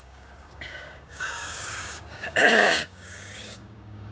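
A man breathing hard with a long breathy hiss of air, then a short loud groan that falls in pitch about two and a half seconds in. He is reacting to the burn of a Carolina Reaper chili.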